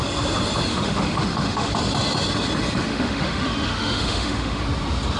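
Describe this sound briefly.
Intermodal freight train rolling past close by: a steady heavy rumble with steel wheels clacking over the rail joints.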